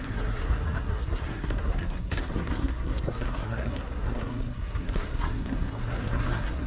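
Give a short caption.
Mountain bike rolling fast down a dirt trail: tyres on dirt with the bike rattling over bumps, and wind buffeting the camera microphone as a constant low rumble.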